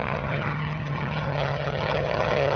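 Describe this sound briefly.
Vintage twin-engine propeller plane flying past, its engines droning steadily.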